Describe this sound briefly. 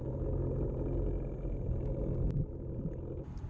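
Boat motor heard underwater, a steady muffled hum with water gurgling.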